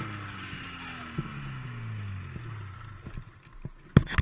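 A 1996 Yamaha V-Max 600 snowmobile's two-stroke engine winding down off the throttle, its pitch falling and settling low as the sled slows. About four seconds in come a few sharp knocks as a hand handles the helmet-mounted camera.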